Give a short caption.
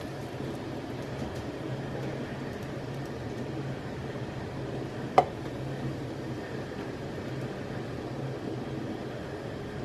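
Steady low hum and hiss of kitchen machinery or a simmering pot.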